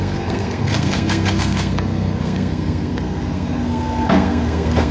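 Handling noises of a toddler at play: quick crinkling clicks of a plastic sweet wrapper, then a sharp knock on the metal lid of a cookie tin about four seconds in, over a steady low hum.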